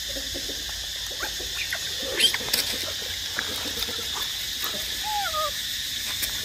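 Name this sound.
leaf rustling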